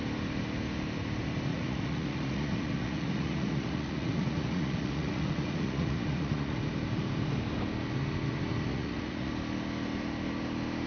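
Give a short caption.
Aprilia Tuono motorcycle engine running at road speed, heard from on board over steady wind and road noise.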